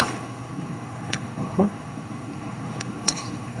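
A golf iron strikes the ball: one sharp, crisp click right at the start. About three seconds later there is a second, fainter click with a short metallic ring.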